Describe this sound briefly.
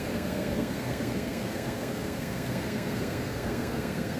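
Steady low rumble of a goods train rolling past, even throughout with no distinct wheel clacks.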